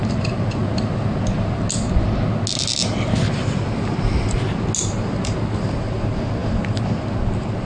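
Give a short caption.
Scattered small clicks and ticks.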